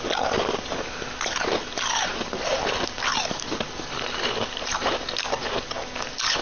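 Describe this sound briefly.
Close-miked crunching and biting of powdery chunk ice: irregular sharp cracks.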